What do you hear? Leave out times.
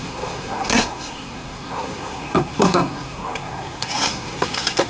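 Metal spoon clinking against a glass jar and scraping through sodium nitrate crystals as a spoonful is scooped out.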